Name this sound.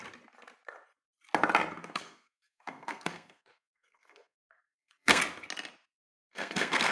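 toy blocks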